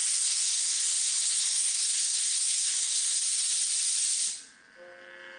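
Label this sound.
steam boiler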